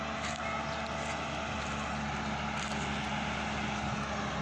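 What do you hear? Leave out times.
Combine harvester's diesel engine running steadily.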